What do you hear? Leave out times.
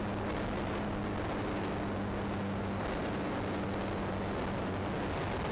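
Onboard sound of a Park Flite Super Cub RC plane in flight: its motor and propeller run with a loud, steady hum right at the camera. The pitch shifts slightly a few times.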